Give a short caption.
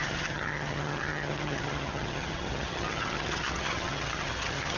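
Steady rain falling on trellis foliage and ground, a continuous even patter.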